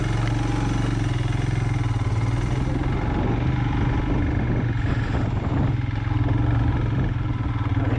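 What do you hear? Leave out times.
Royal Enfield Himalayan motorcycle's single-cylinder engine running steadily under load as it climbs a rough off-road hill track carrying two riders.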